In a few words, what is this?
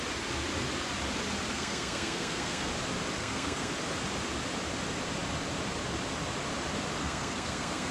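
waterfall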